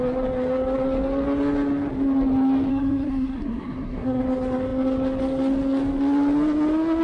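Racing motorcycle engine at high revs, heard from a camera mounted on the bike, with wind rush over it. The pitch holds steady, jumps slightly about one and a half seconds in, and climbs steadily near the end as the bike accelerates.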